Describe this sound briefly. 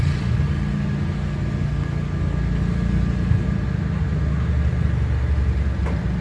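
Steady low machinery rumble among steam traction engines having their boilers fired.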